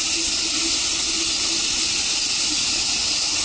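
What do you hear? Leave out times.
A steady, even hiss with a faint wavering hum beneath it.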